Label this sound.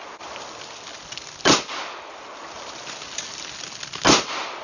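pistol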